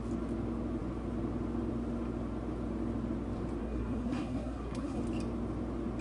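Steady low hum of room tone, with a few faint clicks and taps from about four and a half seconds in.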